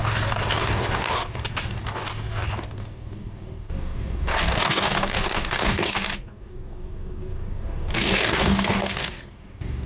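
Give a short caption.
Objects being crushed under a slowly rolling car tyre: crinkling foil wrappers and plastic cracking and snapping.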